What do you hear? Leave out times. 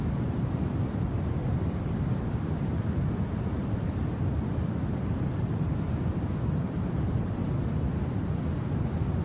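Steady sleep-aid noise: a deep, even hiss with most of its energy in the low range, unchanging throughout.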